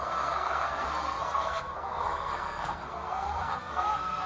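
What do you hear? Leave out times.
A flock of white laying hens clucking and calling over one another without a break.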